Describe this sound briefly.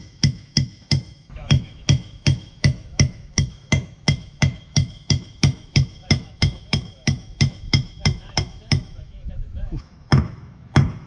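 Claw hammer striking the old cutless bearing, used as a drift, to drive a new cutless bearing into a sailboat's propeller-shaft P-bracket.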